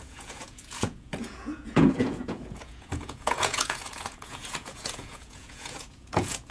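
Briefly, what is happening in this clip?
Cardboard trading-card hobby boxes and foil packs being handled and shuffled on a table: irregular rubbing and scraping, with a few sharp knocks.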